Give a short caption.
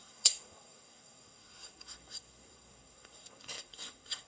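Steel palette knife scraping and dragging oil paint thin across a canvas panel in quick, repeated strokes.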